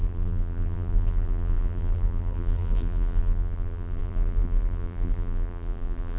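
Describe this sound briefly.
Steady low car rumble and road noise heard from inside a moving car.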